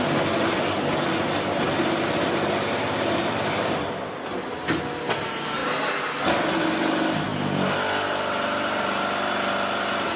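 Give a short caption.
QTM6-25 mobile egg-laying concrete block machine running through a moulding cycle: a loud, steady machine hum and whine whose pitch shifts a few times, with a few sharp knocks as the mould works and the blocks are laid.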